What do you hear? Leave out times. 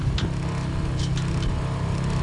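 Honda 5 hp outboard motor running steadily under way, driving a small yacht through choppy water, with many short crackles of wind and spray over the engine drone.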